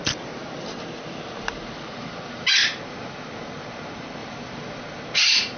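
Parrot giving two short, harsh squawks about two and a half seconds apart, with a faint click about a third of a second in.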